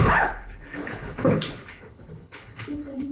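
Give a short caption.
A lightweight plastic wardrobe being pushed and shoved into place: a low scraping rumble.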